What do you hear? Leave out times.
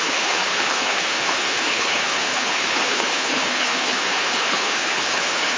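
Steady rain-like hiss.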